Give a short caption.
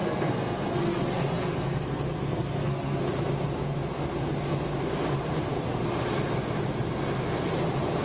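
Automatic car wash running, heard from inside the car: a steady machine drone with a low hum, and water spray against the windshield and body.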